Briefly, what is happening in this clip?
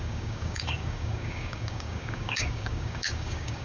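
Plastic and metal parts of a half-disassembled Nikon Coolpix AW110 camera clicking and ticking as they are handled.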